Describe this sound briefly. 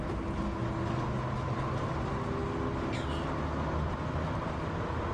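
Bus engine running as the bus drives along, heard from inside the bus, its note rising and falling with speed and gear changes, with rattles from the body.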